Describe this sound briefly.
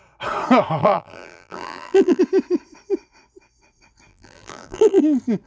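A man laughing in several bursts.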